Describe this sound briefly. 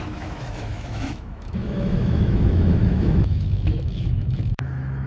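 BMX bike riding on pavement and concrete: tyres rolling and rumbling, with wind buffeting the camera microphone.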